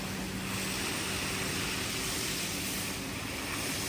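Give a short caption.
Rug-cleaning machinery running steadily: a constant motor hum under an even hiss.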